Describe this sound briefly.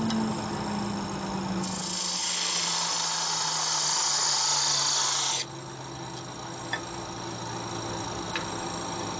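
Wood lathe running with a steady high whine while a turning tool cuts the spinning top body, giving several passes of hissing, scraping noise broken by short pauses.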